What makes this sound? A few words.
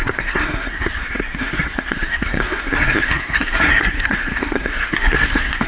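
camera jolting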